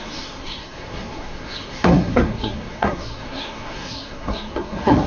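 A metal baking tray knocking and scraping against the rails of a countertop electric oven as it is slid in, a string of clanks with the loudest about two seconds in. Small birds chirp throughout.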